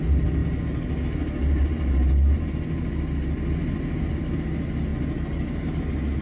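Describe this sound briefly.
Steady low rumble of an idling vehicle engine, heard from inside the cab.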